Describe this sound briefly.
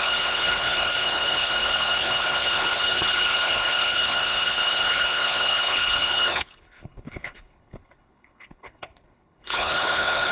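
Cordless drill boring out the rivets on a 1968 Ford Torino shifter plate. The drill runs at a steady, even pitch in three stretches.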